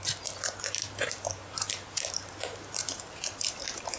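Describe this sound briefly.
Sulphur-crested cockatoos cracking and crunching seed in their beaks: a quick, irregular run of sharp cracks and crunches with no pause.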